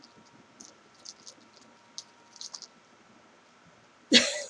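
Soft clicks and rustles of eyeball yarn being handled and wound between the hands, then a short laugh near the end.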